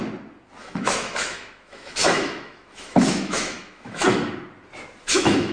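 Karate uniform snapping and bare feet stepping and stamping on a wooden floor during the techniques of the Shotokan kata Heian Sandan: a sharp snap or thud every half second to a second, each echoing in a large hall.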